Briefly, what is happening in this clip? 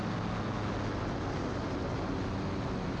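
Flexwing microlight's engine and propeller running at a steady drone, with wind rushing over the microphone.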